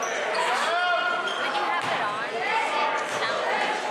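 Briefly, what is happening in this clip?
Basketball game in a gymnasium: the ball bouncing on the hardwood court amid continual shouts and chatter from players and spectators, echoing in the hall.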